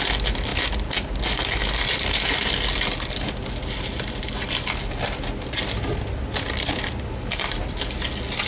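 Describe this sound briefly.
Thin plastic bag and clear plastic wrapping crinkling and rustling as hands rummage and unwrap a small packaged item, with scattered sharp crackles.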